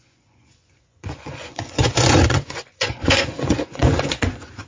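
A knife slitting the packing tape along a cardboard shipping box and the box being worked open, heard as bursts of scraping and tearing starting about a second in. There is a sharp click about four seconds in.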